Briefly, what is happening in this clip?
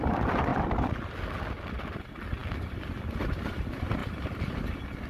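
Moving passenger train heard from a phone held out of a carriage window.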